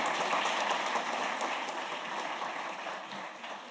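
Audience applauding, the clapping loudest at first and slowly dying away.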